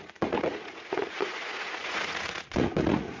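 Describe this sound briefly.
Aerial fireworks bursting.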